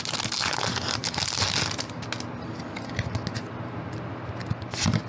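Foil Pokémon booster pack wrapper crinkling as it is torn open, for about two seconds. Then quieter handling of the pack and cards, with a few light clicks and two sharper snaps about five seconds in.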